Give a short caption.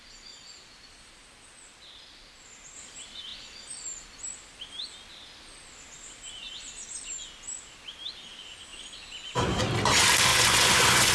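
Birds chirping faintly in the background.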